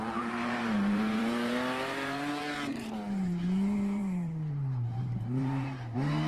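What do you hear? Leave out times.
Rally cars coming past one after another at full throttle, among them a Mk1 VW Golf and a Mk2 Ford Escort. Each engine climbs in pitch, drops sharply at each gear change, and climbs again.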